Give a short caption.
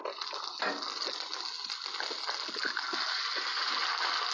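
Eggs sizzling on a hot Blackstone flat-top griddle.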